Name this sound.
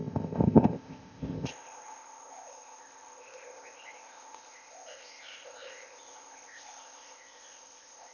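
turaco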